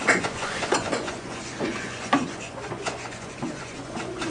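Marker scratching and squeaking on flip-chart paper in short, irregular strokes as words are written.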